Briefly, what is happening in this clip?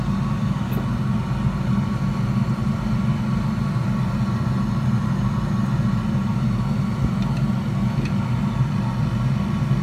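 Steady drone of a fan-driven electric machine.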